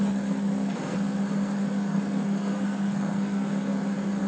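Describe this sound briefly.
Ladle clinking against a cake tin in a steamer as batter is poured in.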